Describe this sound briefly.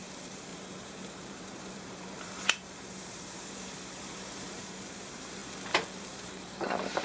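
Batter sizzling with a steady hiss on the hot, oiled waffle plates of a George Foreman grill.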